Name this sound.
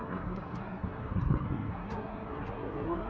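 vehicle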